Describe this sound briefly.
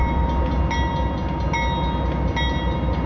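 A GE AC44-9CW diesel-electric locomotive, with its 16-cylinder engine, leads a doublestack container freight slowly past. The low engine rumble grows louder as it approaches.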